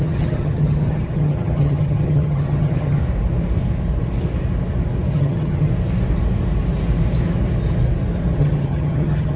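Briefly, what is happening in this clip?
Freight cars of a CSX mixed freight train rolling steadily past a grade crossing: a continuous low rumble of steel wheels on rail, heard from inside a stopped car.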